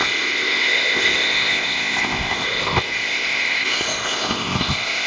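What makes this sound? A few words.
hand mixer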